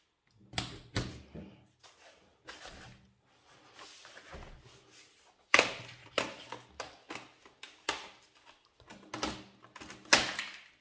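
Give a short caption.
Plastic bottom cover of a Lenovo Ideapad 3 laptop being pried off with a pry tool: irregular sharp clicks and snaps as the case clips release, with knocks from the laptop being handled and turned.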